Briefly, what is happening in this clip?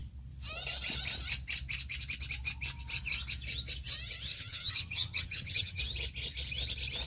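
Bird-call lure recording played from a phone.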